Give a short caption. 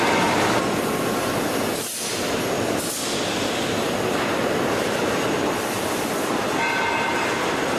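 Concrete roof tile production machinery running: a loud, steady mechanical din with a whine that comes and goes, broken by a few brief sudden dips.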